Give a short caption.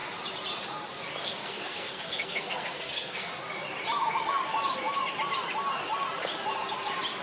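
Birds chirping and calling over a steady outdoor background.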